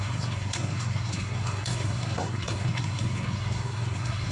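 Steady low electrical hum with a trickling, hissing water sound, typical of aquarium pumps and water flow running. There are a few light taps from a marker and acrylic pieces being handled.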